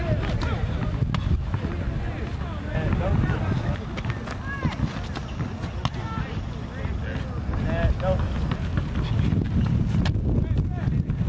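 Wind rumbling on the microphone, with voices in the background that form no clear words, and one sharp tap about five and a half seconds in.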